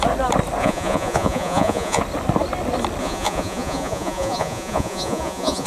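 Soccer players' calls and shouts across the pitch, mixed with several sharp knocks of a soccer ball being kicked and the patter of running feet on a hard field.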